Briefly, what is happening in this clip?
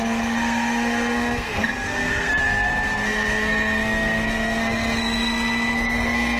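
Nissan Sentra race car's four-cylinder engine heard from inside the cockpit under hard acceleration. The note climbs in pitch.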